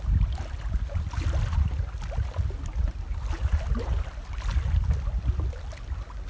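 Wind buffeting the microphone, a loud uneven low rumble that gusts up and down.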